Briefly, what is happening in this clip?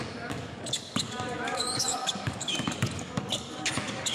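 Indistinct voices calling out over basketballs bouncing on a hardwood court, echoing in a large empty arena.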